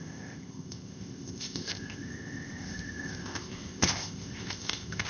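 Water shoots being snapped and torn off the trunk of a grafted coffee tree by a gloved hand: scattered snaps and leaf rustling, the sharpest snap about four seconds in.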